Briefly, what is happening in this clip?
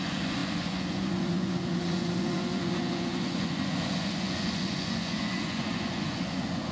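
New Holland CR7.90 combine harvester cutting wheat: the steady, loud drone of its engine and threshing machinery running under load.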